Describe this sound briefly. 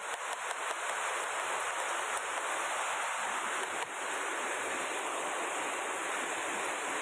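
Heavy rain falling steadily, a loud even hiss that drowns out everything else.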